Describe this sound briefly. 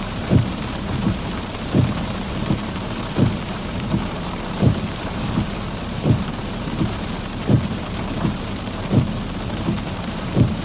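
Steady rain falling.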